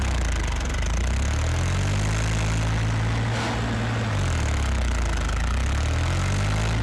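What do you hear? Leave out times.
Eicher 480 tractor's diesel engine running loud and steady under load, pulling a loaded trailer through mud.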